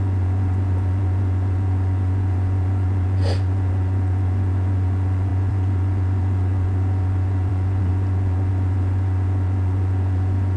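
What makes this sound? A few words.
electrical hum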